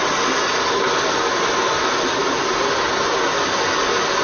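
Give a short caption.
Steady, even rushing noise, like a fan or blower running.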